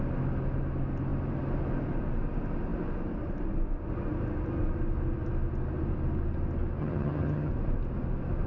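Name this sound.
car interior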